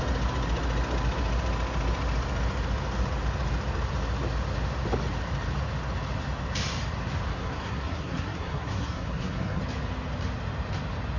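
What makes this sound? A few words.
diesel locomotive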